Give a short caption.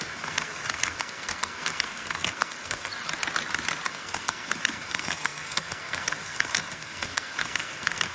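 HO-scale model trains running over a truss bridge on KATO Unitrack.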